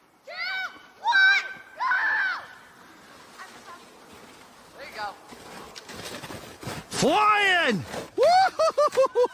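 Excited shouts and calls from people watching a sledder. About six and a half seconds in comes one long rising-and-falling yell, then quick bursts of laughter, about five a second, as the sledder wipes out at the bottom of the hill.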